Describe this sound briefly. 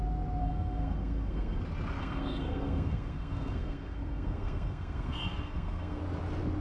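Bus driving along a town street, heard from a seat at its open window: steady low engine drone and road noise.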